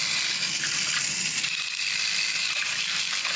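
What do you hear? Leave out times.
A battery-powered toy train's small electric motor whirring steadily, with a few faint clicks, while the engine is stuck on plastic track strewn with water beads. The children put the stall down to the Orbeez and a slippery track.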